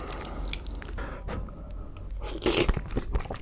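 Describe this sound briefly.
Water splashes as it is poured from a plastic bottle onto a bowl of saucy stir-fried noodles. Wet slurping and chewing of the noodles follows.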